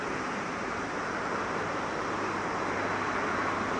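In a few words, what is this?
jet engine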